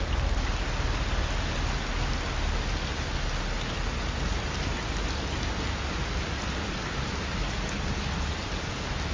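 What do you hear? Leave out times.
Steady rain falling on wet concrete: an even hiss of many small drop impacts, with a low rumble underneath.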